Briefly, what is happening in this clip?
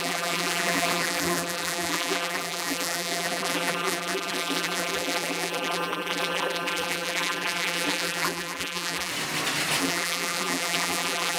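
Tri-ang OO-gauge model trains running on steel sectional track.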